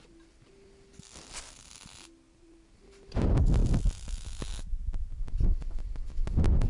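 Wire-feed welder arc crackling and spitting as it welds clamped horseshoe steel, starting suddenly about three seconds in and going on, loud and uneven, until near the end.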